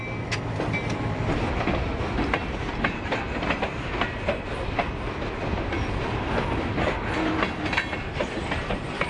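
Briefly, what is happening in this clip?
Freight train of covered hopper cars rolling past close by, a steady rumble with wheels clacking over the rail joints.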